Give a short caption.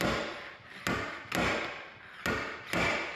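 Stud-welder slide hammer yanked again and again against its stop to pull a dent out of a car's quarter panel, through a stud welded to the metal: about seven sharp metallic strikes, each with a short ring.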